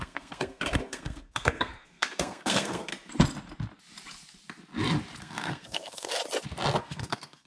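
Ice and water being put into a container: irregular crunching, scraping and crinkling handling noises with scattered clicks and clatter.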